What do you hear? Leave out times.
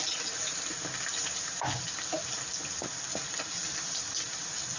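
Bitter gourd (karela) slices sizzling steadily in oil in a frying pan on high heat.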